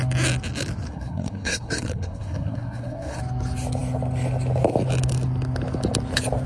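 Hands working plastic door trim and wiring, with rustling and scraping, and one sharp click about five seconds in as the new LED projector puddle light's plug is pushed onto the door's wiring connector. A low steady hum runs underneath and drops out for a few seconds near the start.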